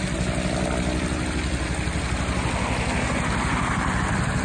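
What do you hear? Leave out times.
A motor's steady, even drone, slowly growing louder.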